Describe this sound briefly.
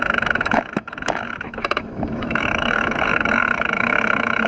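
Mountain bike rolling on asphalt, with low tyre rumble throughout. Over it a steady high buzz, typical of the rear freehub ratchet while coasting, comes and goes.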